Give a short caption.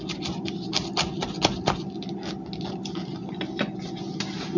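Crunching of a mouthful of frozen cornstarch being chewed, a run of irregular crisp clicks and crackles, ending in a closed-mouth 'mm'.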